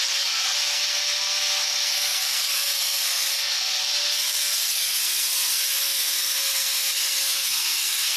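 Electric angle grinder with a thin cut-off disc running at full speed with a steady whine, cutting through a small metal piece.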